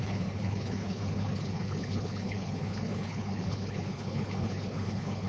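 Steady running and trickling water of a marine aquarium's circulation, over a constant low hum from its pump.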